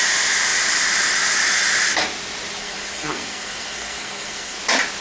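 Kitchen tap running water into a plastic cup: a steady hiss that cuts off suddenly about two seconds in. A short, sharp noise follows near the end.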